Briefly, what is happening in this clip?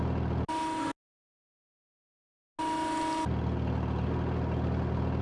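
Dubbed-in forklift engine sound running with a steady, even low hum.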